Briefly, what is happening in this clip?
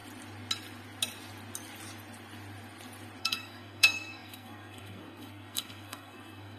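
Metal spoon stirring a thick, moist chicken, potato and cheese mixture in a glass mixing bowl, with irregular clinks of spoon on glass, a few of them sharp, over a steady low hum.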